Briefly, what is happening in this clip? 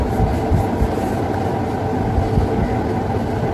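A steady mechanical drone with several held tones.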